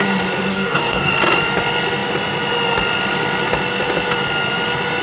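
Electric hand mixer running steadily, its beaters whirring in a bowl with a constant motor whine, and a few sharp clicks of the beaters knocking against the bowl.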